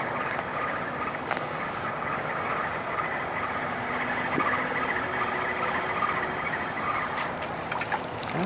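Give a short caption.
MotorGuide Xi3 electric trolling motor running steadily on heading lock, a constant hum with a thin whine over it, and a few light clicks scattered through.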